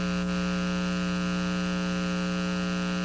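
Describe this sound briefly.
Steady electrical mains hum, several pitches held constant with nothing else over it.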